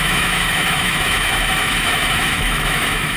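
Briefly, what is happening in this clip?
Vespa PX200 scooter's two-stroke single-cylinder engine running steadily while being ridden along a road, mixed with wind noise on the microphone.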